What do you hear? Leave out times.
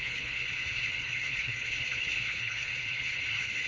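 BMW R1200GS motorcycle cruising at steady road speed: its flat-twin engine runs under a constant rush of wind on the microphone.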